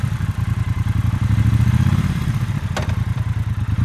sounds of triumph bonneville speedmaster motorcycle
various sounds of a bonneville speedmaster motorcycle
speedmaster, motorcycle, bonneville